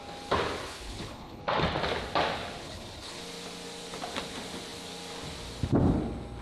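Wooden furniture panels being handled on a work table: four sharp knocks and thuds, each fading quickly, the loudest and deepest about five and a half seconds in, over a steady machine hum.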